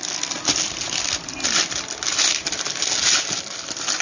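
White plastic packaging bag crinkling and rustling as hands pull it from a cardboard box and work it open, with a sharp tap about half a second in.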